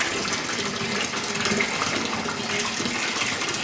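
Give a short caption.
Bath tap running, water pouring steadily into a shallow bathtub.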